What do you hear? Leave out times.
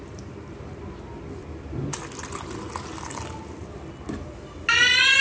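Water poured in a steady stream into thick onion-tomato paste in a frying pan, splashing and gurgling softly.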